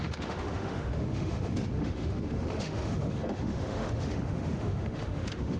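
Strong gusting wind buffeting the microphone in a loud, continuous rumble, with waves breaking on the shore beneath it.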